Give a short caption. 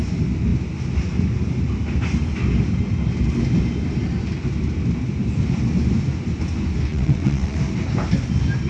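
Moving passenger train carriage heard from inside: a steady running rumble of wheels on rails, with scattered sharp clacks as the wheels pass over rail joints.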